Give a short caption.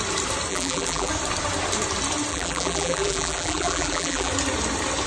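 Hot oil sizzling and bubbling steadily around a thick rice-flour orappu adai deep-frying in a kadai, a constant hiss full of small crackles.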